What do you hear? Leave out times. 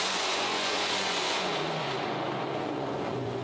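Supercharged V8 of a Ford F-150 Raptor, straight-piped off the headers, running loud and being revved.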